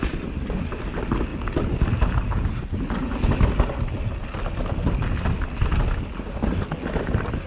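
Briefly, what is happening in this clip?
Mountain bike riding down a dirt forest singletrack, heard from a handlebar-mounted camera: a steady rush of tyres over dirt, with frequent knocks and rattles from the bike as it hits roots and rocks.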